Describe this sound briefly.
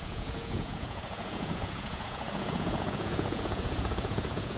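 Propeller of an Embraer Ipanema crop-duster driven by an experimental electric motor, turning during a ground run: a steady rushing whoosh without a combustion engine's firing note.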